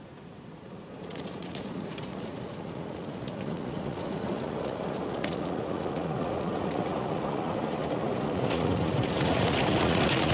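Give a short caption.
Automatic car-wash brushes and water spray working over the car, heard from inside the cabin.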